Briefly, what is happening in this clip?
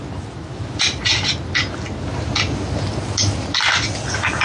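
Paper pages being turned and handled.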